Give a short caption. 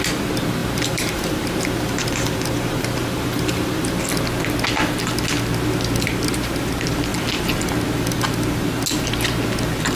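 Persian kitten chewing and crunching food, among scattered sharp clicks.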